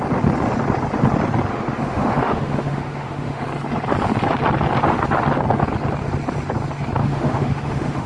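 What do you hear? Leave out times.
Suzuki outboard motor running steadily at speed, towing a banana boat, over the rush and splash of the boat's wake, with wind buffeting the microphone.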